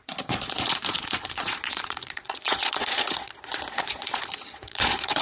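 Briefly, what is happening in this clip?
Plastic Lego bricks rattling and clicking as they are handled, with a plastic parts bag crinkling.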